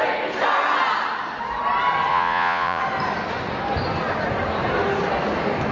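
Crowd of students cheering and calling out in a gymnasium, with a few thumps.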